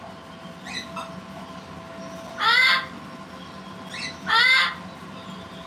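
A pet parrot giving loud, short calls twice, about two seconds apart, each rising in pitch.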